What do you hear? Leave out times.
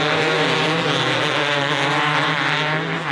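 Several two-stroke motocross bikes racing, their engines revving up and down as they go round the track, overlapping one another.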